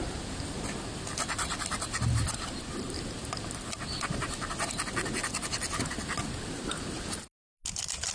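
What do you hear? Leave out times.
A small knife scoring raw chicken leg pieces in a metal bowl, making faint scratching and scraping with scattered light clicks.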